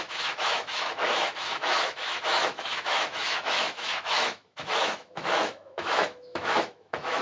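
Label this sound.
broom scrubbing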